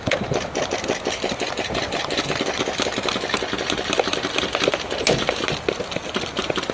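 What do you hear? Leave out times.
Dense, irregular clicking and rattling with a few sharper knocks: footsteps and loose gear jostling as an airsoft player runs on pavement with a head-mounted camera.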